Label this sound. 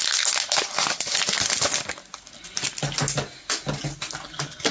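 card wrapper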